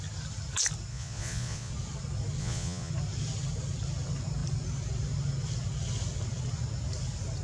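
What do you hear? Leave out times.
Outdoor background noise.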